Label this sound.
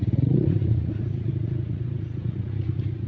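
motorcycle engine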